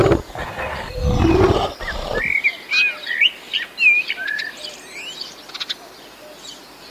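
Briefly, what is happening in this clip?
Brown bears calling at close range.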